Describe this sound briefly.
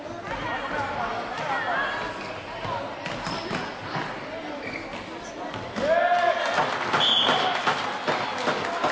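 Indoor hall football match: the ball is kicked and bounces on the hard hall floor with sharp knocks, under continual shouting and calling from players and spectators that echoes in the large hall.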